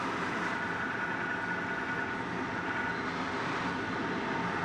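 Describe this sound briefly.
Polishing machine's motor running steadily with a steady whine as its buffing wheel spins, while a folding-knife blade is held against the wheel; a hiss rises and falls several times as the blade is worked over the wheel.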